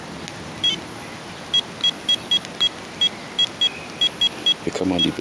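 A Garmin eTrex handheld GPS unit beeping as its keys are pressed to step through its menus: about a dozen short, high beeps at an uneven pace.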